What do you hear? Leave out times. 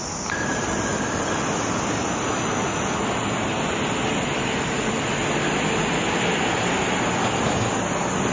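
Steady outdoor background noise: a dense rushing sound under a constant shrill high band.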